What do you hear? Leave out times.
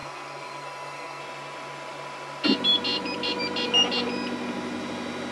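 FlashForge Creator X 3D printer starting a print. A steady hum.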